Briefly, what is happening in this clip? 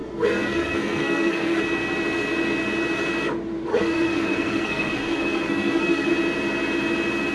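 Hybrid servo motor driving the Grizzly G4003G lathe's Z-axis ball screw through a belt, whining steadily as it traverses the carriage at about 150 inches per minute.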